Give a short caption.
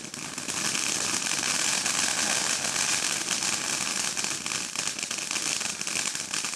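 Tailgater ground firework fountain going off: a continuous hiss thick with rapid crackles as it sprays sparks and crackling stars.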